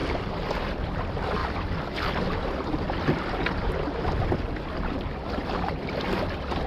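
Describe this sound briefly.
Water slapping and splashing against a fishing kayak's hull, with wind buffeting the microphone.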